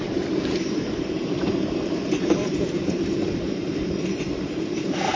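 Portable gas canister stove burning with a steady roar under a stovetop moka pot. About five seconds in, the sound changes to a brighter hiss with a steady tone.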